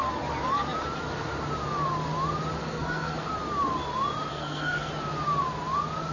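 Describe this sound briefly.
Siren wailing.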